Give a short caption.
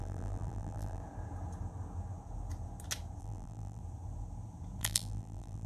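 Small metal paint pans clicking against a metal pocket palette as they are lifted out and handled.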